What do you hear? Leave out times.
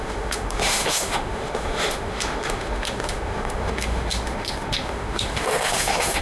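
Close-miked chewing of crunchy chicken feet in Thai-style sauce: a steady stream of sharp, crackling crunches.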